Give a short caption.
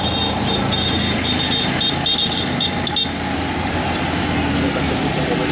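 Busy city street traffic with engines running and short car-horn toots.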